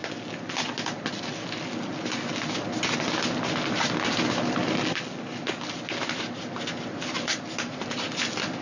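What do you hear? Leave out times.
Padded kraft-paper mailer crinkling and crackling as it is handled and worked open by hand, in a run of irregular rustles and sharp crackles.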